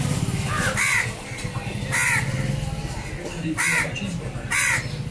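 A bird calling four times, short loud calls spaced about a second apart, over a steady low hum.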